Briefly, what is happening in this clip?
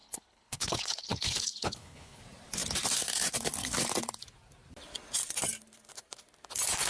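Car tyre rolling over and crushing small plastic toys on asphalt: several bursts of sharp cracking, snapping and crunching, with grit scraping under the tread, separated by short pauses.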